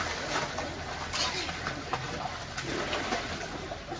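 Water splashing as children kick and stroke through a swimming pool, with several sharper splashes among the steady churn.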